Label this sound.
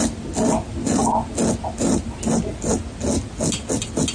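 safety razor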